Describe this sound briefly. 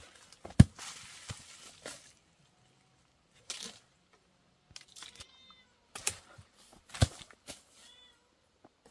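A cat meowing.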